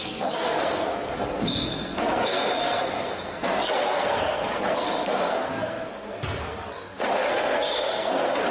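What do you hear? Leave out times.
Racketball rally on a squash court.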